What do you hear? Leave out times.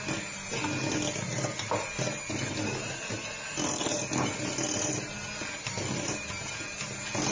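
Electric hand mixer running steadily, its beaters churning a thick cocoa cookie dough in a glass bowl, with a few sharp clicks along the way.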